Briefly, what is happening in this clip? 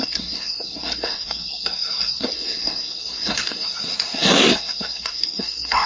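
Crickets chirping steadily in a high, even trill, with small clicks and taps of a plastic spoon against an aluminium camping pot while soup is scooped.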